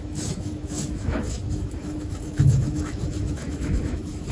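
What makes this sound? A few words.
fur rubbing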